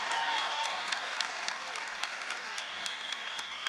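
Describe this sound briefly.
Large audience clapping and cheering.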